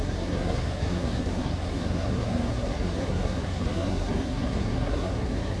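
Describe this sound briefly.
Robinson R22 helicopter in flight, heard from inside the cockpit: the steady, low drone of its piston engine and rotor system.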